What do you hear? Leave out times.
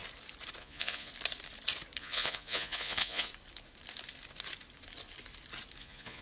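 Thick, bumpy slime squeezed, folded and pulled apart by hand, giving crackling, crinkly crunches in several bursts.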